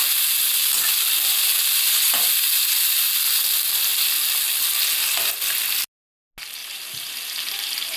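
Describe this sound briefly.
Onions, tomatoes and green chillies sizzling in hot oil in a metal kadai, with a slotted steel spatula scraping and knocking against the pan a few times as they are stirred.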